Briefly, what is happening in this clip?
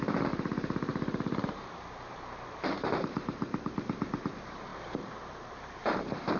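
Machine guns firing full-auto.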